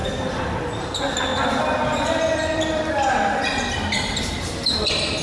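Boxers' feet thudding and bouncing on a wooden gym floor during footwork drills, with voices in the background and a reverberant large-hall sound. Two sharp, loud snaps come close together about five seconds in.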